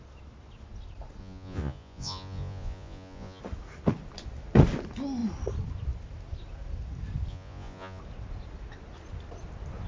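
A few dull thumps over a low wind rumble on the microphone, the loudest about four and a half seconds in: a body landing on a thin mattress laid on grass after a front flip.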